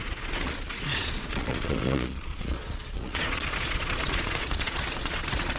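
Wind buffeting a GoPro's microphone as a downhill mountain bike rides fast down a dirt jump trail, a dense rushing noise with a heavy low rumble, mixed with tyre noise on hardpacked dirt.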